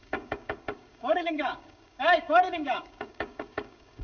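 Quick runs of knocking on a door, four or five raps at a time, twice, with drawn-out voice sounds between the two runs.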